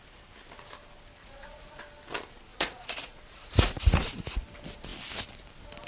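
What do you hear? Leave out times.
Handling noise of a handheld camera being picked up and moved: scattered clicks.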